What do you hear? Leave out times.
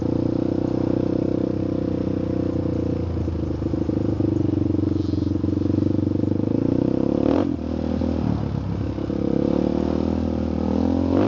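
Single-cylinder off-road engine running under way, steady.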